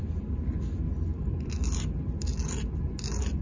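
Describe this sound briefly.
Scotch-Brite abrasive pad scrubbing small metal hand-plane parts by hand, such as the knurled brass adjusting knob.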